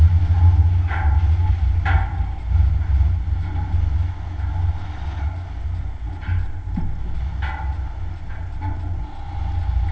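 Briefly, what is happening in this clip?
Wind buffeting the microphone: a steady, gusting low rumble, with a few faint short sounds now and then.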